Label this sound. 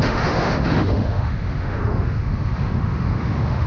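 wind noise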